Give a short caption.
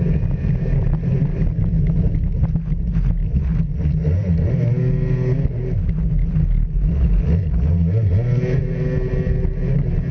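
Racing jet ski's engine running hard, heard from on board, its pitch rising and falling again and again as the throttle is opened and eased through the turns.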